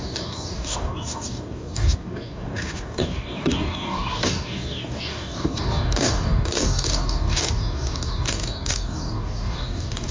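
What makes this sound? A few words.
sticker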